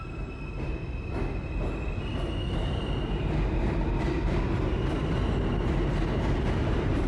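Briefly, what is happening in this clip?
MTA R160 subway train pulling out of the station.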